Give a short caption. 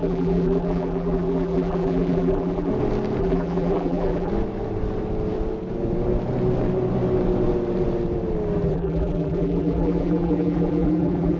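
Ski-Doo Renegade Enduro 900 ACE Turbo snowmobile's three-cylinder turbocharged engine running steadily at trail-riding speed.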